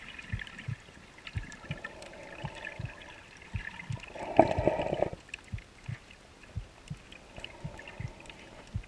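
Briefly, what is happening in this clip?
Underwater sound heard through an action camera's waterproof housing while snorkeling over a coral reef.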